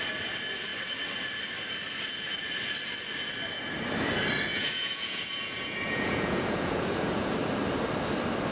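E5 series Shinkansen train slowing to a stop alongside the platform, with a high steady whine and squeal over lower tones. The whine breaks off briefly about three and a half seconds in and stops about five and a half seconds in as the train halts, leaving a steady rushing noise.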